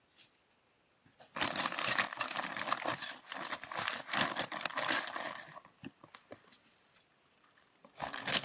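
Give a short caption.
Tent fabric and its stuff sack rustling and crinkling as they are pulled out and handled, in irregular bursts with a few short pauses.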